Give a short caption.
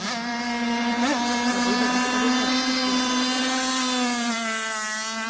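Radio-controlled shallow-vee boat powered by a stock Zenoah 260 two-stroke petrol engine, running flat out with a steady high-pitched buzz.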